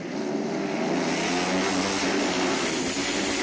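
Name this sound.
dirt bike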